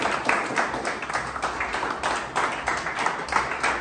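A group of people clapping hands together in a steady rhythm, about three claps a second, cheering on a lifter at the bench press.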